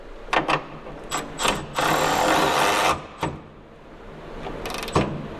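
Impact wrench hammering for about three and a half seconds as it drives the Datsun 510's lower control arm pivot shaft fastening home in the crossmember, then stopping. A few separate clicks and knocks of tools follow.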